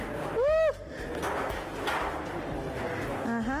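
A short, loud vocal exclamation about half a second in, its pitch rising then falling, over a steady murmur of room noise. Speech begins again near the end.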